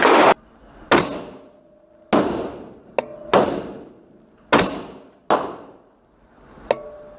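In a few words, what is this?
rifle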